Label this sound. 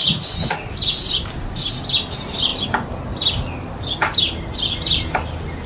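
bird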